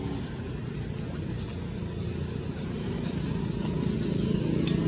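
A steady low motor drone, with a few faint ticks over it.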